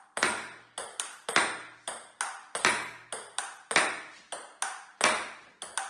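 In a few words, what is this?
table tennis ball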